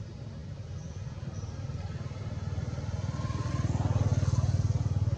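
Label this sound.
vehicle engine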